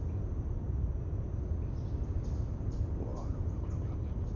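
Birds calling in the forest with many short, high, falling chirps scattered throughout, over a steady low rumble.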